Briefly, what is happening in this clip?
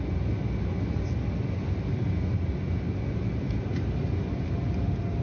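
Jet airliner engines at takeoff thrust, heard from inside the cabin as a loud, steady low roar during the takeoff run and climb-out.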